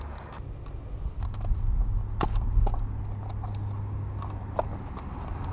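Handling noise: a few sharp clicks and taps from hands working a small black case, over a steady low rumble.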